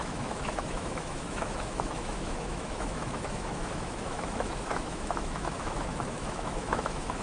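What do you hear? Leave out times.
Steady rain pattering on window glass, a dense even hiss of drops with scattered sharp ticks all through.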